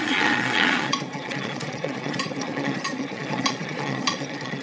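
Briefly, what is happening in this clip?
Vevor 7x16 mini metal lathe running on its direct-drive spindle motor, the chuck spinning a steel hex nut and the change-gear train meshing.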